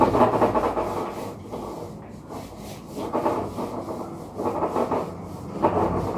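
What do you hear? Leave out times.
Whiteboard eraser wiping marker off a whiteboard in a series of rubbing strokes.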